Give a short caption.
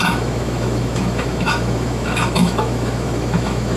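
Light clicks and scrapes of a hand tool working the wire terminals on a small loudspeaker's metal frame, about eight separate taps spaced irregularly.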